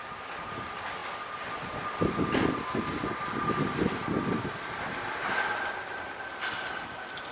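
Jet engines of a Boeing 777 running as it rolls fast along a wet runway: a loud steady rumble with a high whine that moves up to a higher pitch past the middle. Gusty low thumps come through about two seconds in.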